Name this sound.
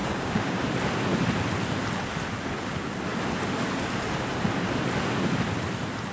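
water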